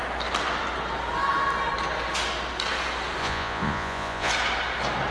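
Ice hockey play in an arena: a steady scraping background with a few sharp knocks and thuds from sticks, puck and boards, and voices in the background.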